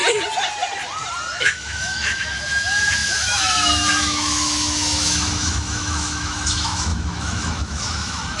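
Siren-like wailing tone from the slingshot ride's warning sound: it slides down, rises again about one and a half seconds in, holds, then falls again and gives way to a steady warbling tone. A low rumble grows under it as the capsule tilts back before launch.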